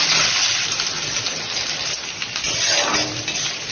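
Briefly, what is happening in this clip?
Chopped onion sizzling in hot oil in a black kadai.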